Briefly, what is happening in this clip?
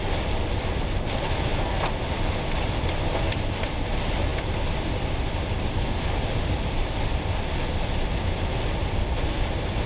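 Steady noise inside a Citroën Jumper van's cab at motorway speed in a heavy downpour: rain on the windscreen and roof and tyres on the wet road over a low road rumble.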